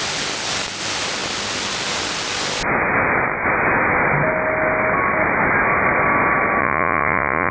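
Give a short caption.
Shortwave static from an RTL2832 software-defined radio with an upconverter, tuned across the 11.6 MHz (25 m) band.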